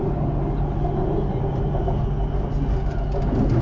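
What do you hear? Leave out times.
Bangkok BTS Skytrain car running along its elevated track, heard from inside the car: a steady rumble and hum.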